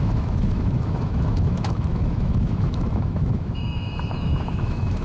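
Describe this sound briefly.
Wind buffeting and road noise from a vehicle driving at speed: a steady low rumble with no break.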